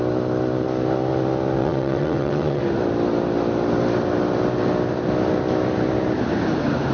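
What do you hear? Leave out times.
Yamaha R15 V3's 155 cc single-cylinder engine through a loud Akrapovic exhaust, ridden hard.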